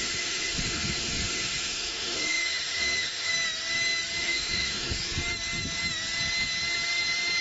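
Angle grinder with a hoof-trimming disc running steadily against a cow's hoof, a constant whine whose pitch dips slightly a couple of times as the disc bites into the hoof horn.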